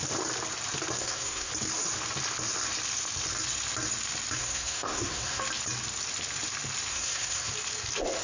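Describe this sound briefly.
Cut okra pieces sizzling as they fry in hot oil in a pan, with the scrape and tap of a spatula stirring them now and then.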